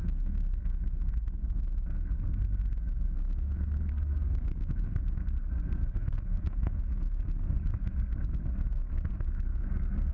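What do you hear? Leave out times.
Polaris 900 side-by-side's engine running steadily while it drives over a rough dirt track, heard as a heavy low rumble.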